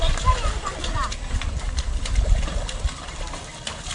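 A pair of bullocks hauling a loaded cart on a muddy track: a string of short knocks and clatters from hooves and cart over a low rumble, with faint voices.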